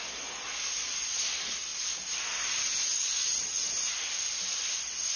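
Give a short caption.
Airbrush hissing as it sprays paint onto a t-shirt in repeated strokes, the hiss swelling and easing with each pass.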